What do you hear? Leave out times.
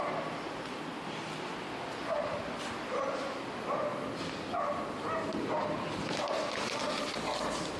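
A dog yapping.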